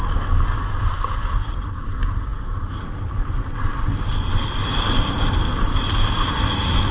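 Wind buffeting a skier's camera microphone as a low, uneven rumble, with skis hissing and scraping over groomed, packed snow. A sharp click near the end.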